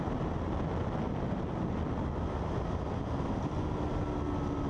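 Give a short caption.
Heavy wind rush over a motorcycle-mounted camera at track speed.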